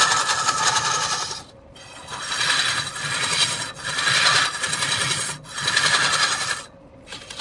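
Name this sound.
sanding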